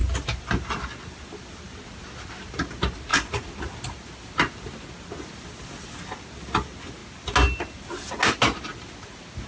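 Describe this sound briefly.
Clicks, knocks and scrapes of a Dynamat-lined case cover being fitted by hand onto a Supermicro SuperServer mini-tower.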